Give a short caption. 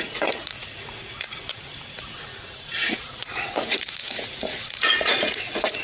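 Fenugreek and cumin seeds sizzling in a little oil in a steel kadai, with a steel ladle stirring and scraping against the pan in short clinks.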